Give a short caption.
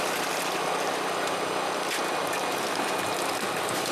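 A motor running steadily at an even pitch, with scattered small knocks and clicks over it.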